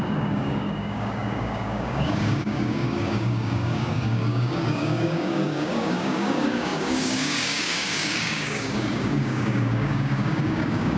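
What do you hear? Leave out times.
Supercharged 4.6-litre V8 of a 2004 Mustang GT.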